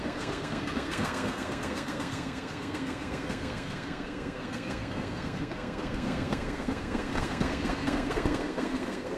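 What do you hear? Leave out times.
Norfolk Southern double-stack intermodal freight train passing close by: a steady rumble of loaded well cars rolling on the rails, with frequent clicks and clatter from the wheels and couplings.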